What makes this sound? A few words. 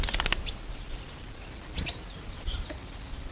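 bird bathing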